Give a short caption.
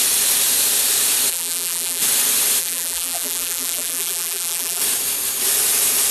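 Small electric motors and plastic gear mechanisms under model cars whirring steadily, with a high hiss-like gear noise.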